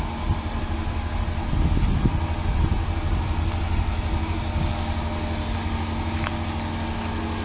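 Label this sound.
motor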